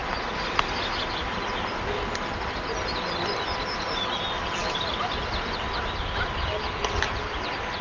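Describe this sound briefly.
Songbirds chirping and trilling: scattered short, high notes that come in clusters, over a steady outdoor hiss.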